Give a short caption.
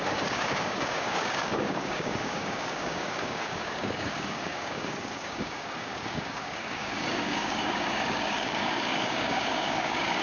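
Road traffic heard from a vehicle following a bus.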